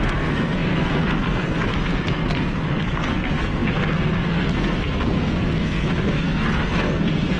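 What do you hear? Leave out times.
Wind buffeting a mountain bike rider's onboard camera microphone, a loud steady rumble. Over it runs a constant clatter of rattles and clicks from the bike jolting over rough trail.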